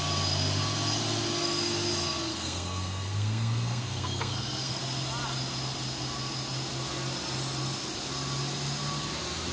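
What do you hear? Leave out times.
Vehicle engines labouring and revving up and down as trucks and a pickup climb a steep hairpin.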